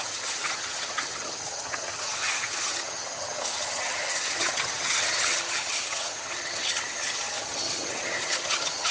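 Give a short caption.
Grass and weeds rustling and crackling in irregular bursts as they are pulled up and handled by gloved hands, over a steady high hiss.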